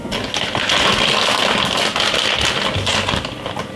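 Crinkling and rustling with many small clicks, as of light material being handled, starting about half a second in and dying away near the end.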